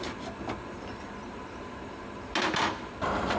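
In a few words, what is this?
forge blower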